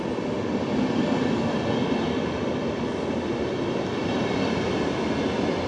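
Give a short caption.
Double-deck InterCity passenger coaches rolling past as the train departs, with the steady running noise of wheels on rail.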